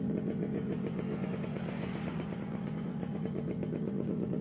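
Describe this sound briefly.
Yamaha RX-King's two-stroke single-cylinder engine running steadily through a 'standar racing' aftermarket exhaust.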